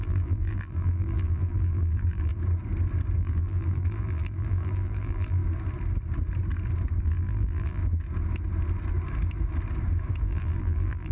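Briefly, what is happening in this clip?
Steady low rumble of wind and road vibration on a seat-post-mounted GoPro Hero 2 camera as the bicycle rolls along an asphalt road, with a few faint ticks from bumps in the road.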